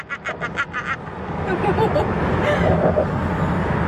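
A quick run of laughter in the first second, then the steady road and engine noise of a moving car heard from inside the cabin, swelling louder and holding.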